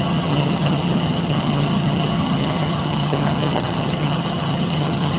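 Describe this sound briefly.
Steady low rumble of distant city traffic, with a faint steady high tone above it and no bangs.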